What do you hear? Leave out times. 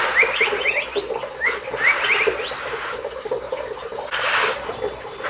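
Rural outdoor animal chorus.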